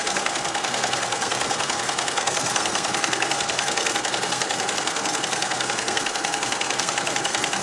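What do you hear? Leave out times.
Richpeace roll-to-roll multi-head embroidery machine stitching: a fast, steady rattle of needle strokes with a steady whine beneath.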